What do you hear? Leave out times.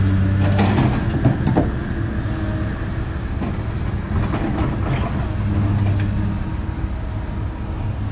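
Komatsu PC220LC track excavator's diesel engine running under load, its note rising and falling as it works.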